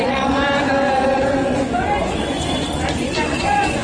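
Women's voices chanting a devotional hymn in unison on held notes. About halfway through the chant fades into mixed talking voices.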